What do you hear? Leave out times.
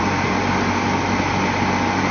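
Vertical flour mills, belt-driven by electric motors, running: a loud, steady mechanical drone with constant humming tones.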